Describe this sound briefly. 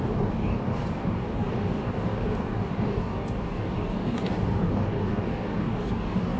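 Car driving along at a steady speed, heard from inside the cabin: a constant low rumble of engine and tyre road noise.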